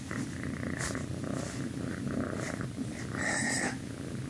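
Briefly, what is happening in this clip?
Kitten purring faintly and steadily while being petted.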